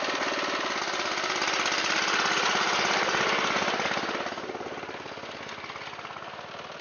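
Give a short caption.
Neva MB-23 walk-behind tractor's small petrol engine running steadily.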